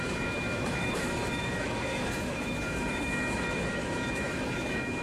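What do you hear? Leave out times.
Kansas City Southern freight train passing at speed.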